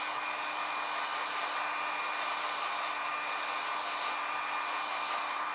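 Handheld hairdryer running steadily to dry freshly applied leather paint: an even rush of air with a constant motor hum, unchanging in pitch and level.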